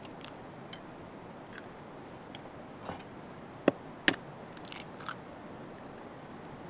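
Eggs being cracked and broken open over a plastic bowl of flour: light shell clicks, then two sharp taps about four seconds in followed by a short crackle of eggshell being pulled apart.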